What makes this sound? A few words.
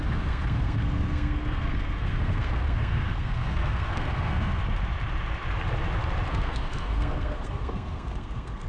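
vehicle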